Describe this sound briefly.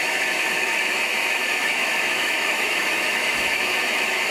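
Steam locomotive No. 926, a Southern Railway Schools class 4-4-0, blowing off steam through its safety valves while standing: a loud, steady hiss, the sign that the boiler is at full working pressure.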